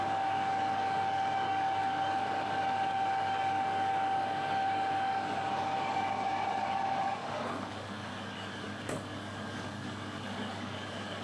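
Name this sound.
metal lathe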